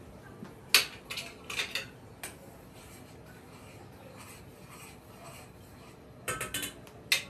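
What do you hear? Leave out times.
Dishes and cutlery clinking and clattering as they are handled and set down on a kitchen counter and drying mat. The clinks come in short groups.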